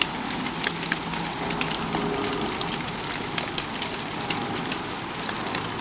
Vyžuonos, Lithuania, abandoned warehouse, rain
abandoned, half ruined warehouse. it's raining. microphones near the roof
Utenos apskritis, Lietuva, 13 September 2019